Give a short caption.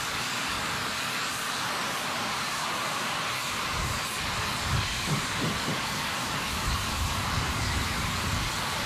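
LSWR T3 4-4-0 steam locomotive blowing off steam: a loud, steady hiss.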